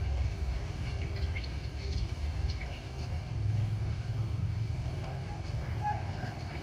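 Birds chirping in quick, short high calls scattered throughout, over a steady low rumble.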